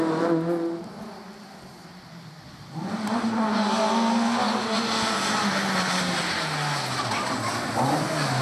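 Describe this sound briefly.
Group A 2-litre class race car's engine revving hard, its note climbing and dropping again and again as it accelerates, brakes and shifts through a cone slalom.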